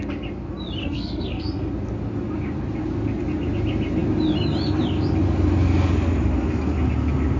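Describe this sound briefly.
White-rumped shama singing: short phrases of rising and falling whistles mixed with quick clicking notes, coming in scattered bursts with pauses between them, over a steady low background rumble.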